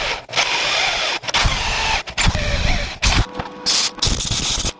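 A power drill boring through steel angle iron, then a wire-feed (MIG) welder crackling in short runs as drawer slides are welded to the angle iron. The sounds come in stretches that cut off abruptly several times.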